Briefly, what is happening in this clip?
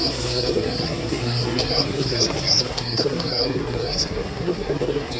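Pigeons cooing in a continuous low warble.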